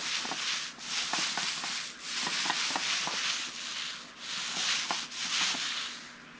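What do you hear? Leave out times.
Paint roller on an extension pole spreading liquid sealer over a concrete floor.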